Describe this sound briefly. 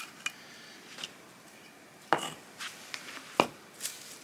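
Sandstone slabs knocking and clacking against each other as they are set by hand around a pit in sand, with gritty scraping between placements. The knocks are irregular.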